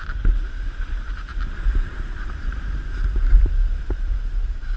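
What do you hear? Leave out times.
Dog sled gliding over packed snow: a steady low rumble and hiss from the runners, with scattered sharp knocks as the sled jolts.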